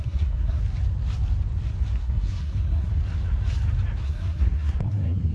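A steady low rumble with faint voices of people talking in the background, and a short voice near the end.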